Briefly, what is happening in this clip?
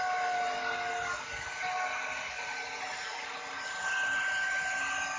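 Handheld electric plunge router running at high speed with its bit cutting grooves into wood: a loud, steady whine over a high hiss, its pitch wavering slightly as the cut loads the motor.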